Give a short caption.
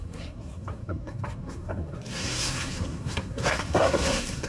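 Chickens pecking and scratching: scattered light taps and rustling.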